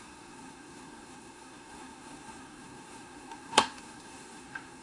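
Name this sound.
switch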